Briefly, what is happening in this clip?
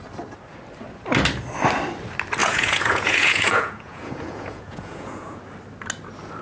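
Bench handling noises: wooden boards knocked and slid on a workbench.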